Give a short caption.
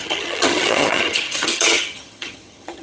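Scattered light clicks, taps and short rustles of hands handling a screwdriver and small metal and plastic parts while fitting pieces to an upright vacuum's chrome handle.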